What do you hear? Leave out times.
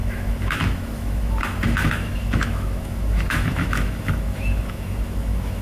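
Scattered clicks of a computer keyboard and mouse: about a dozen short, irregularly spaced clicks over a steady low hum.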